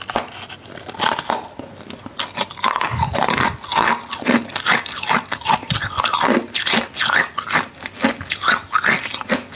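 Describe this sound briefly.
Packed freezer frost crunching in rapid, irregular strokes.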